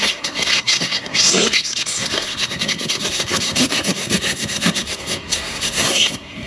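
Handsaw cutting through a 100 mm foil-faced PIR (Celotex) insulation board in rapid back-and-forth strokes, a rasping scrape that stops near the end as the cut goes through.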